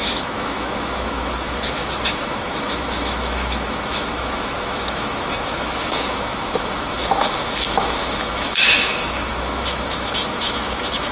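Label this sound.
marker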